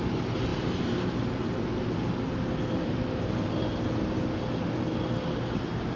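Steady low rumble of distant street traffic, with a faint steady hum.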